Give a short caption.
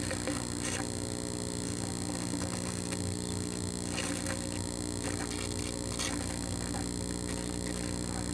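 Steady low electrical hum of a nest-box camera's audio, with a few faint scratches and clicks as a female northern flicker shifts about on the wood shavings.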